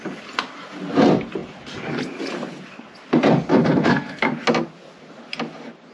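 Knocks and clatter from handling a jumper-cable clamp and a bulb on leads against a motorcycle's metal frame during a manual pre-charge. There is one knock about a second in and a quick run of clattering about three and a half to four and a half seconds in.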